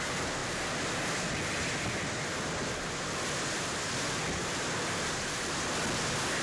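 Hurricane-force bora wind hitting the microphone: a loud, steady rush of wind noise that eases slightly near the end.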